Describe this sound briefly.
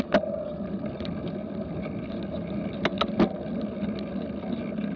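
Cyclocross bike ridden over bumpy grass: a steady rush of wind and tyre noise on the microphone, with frequent sharp knocks and rattles from the bike as it jolts over the ground.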